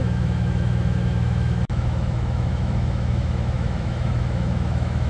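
Engine of a bed-forming and plastic-mulch-laying machine running steadily at an even pitch, with a momentary break about one and a half seconds in.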